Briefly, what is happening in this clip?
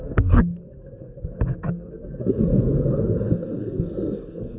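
Scuba diver breathing through a regulator underwater.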